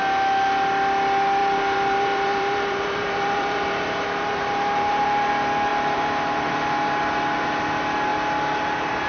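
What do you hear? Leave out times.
GE90-115B high-bypass turbofan bursting from low power to takeoff thrust while heavy water spray is fed into it for an ingestion test.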